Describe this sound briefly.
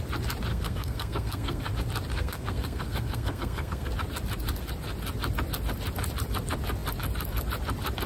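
Several guinea pigs munching fresh grass.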